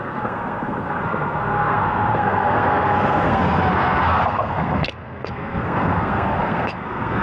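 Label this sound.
road traffic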